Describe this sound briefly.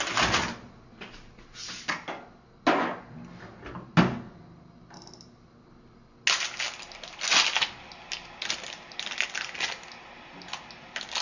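A thin plastic bread bag crinkling and rustling as it is handled, in repeated bursts with short pauses, with a few sharp clicks mixed in.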